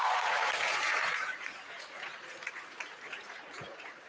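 Audience applauding, loud at first, then dying away about one and a half seconds in to a few scattered claps.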